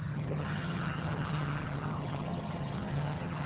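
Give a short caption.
Several pit bike engines racing at once, revving up and down as the bikes come through a dirt corner one after another, the nearest bike loudest as it passes.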